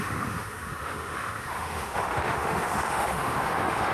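Street traffic: a vehicle passing on the road, its tyre and engine noise swelling about two seconds in, with some wind on the microphone.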